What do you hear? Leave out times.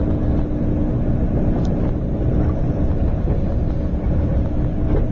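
Double-decker coach's diesel engine running steadily under way, with road and wind noise.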